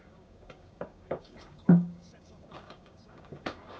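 Several sharp clicks and knocks from something handled close to the microphone, the loudest just under two seconds in with a brief low hum after it, over faint speech.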